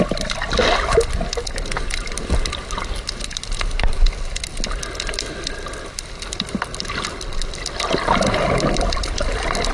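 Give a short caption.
Underwater water noise picked up through a submerged GoPro's housing.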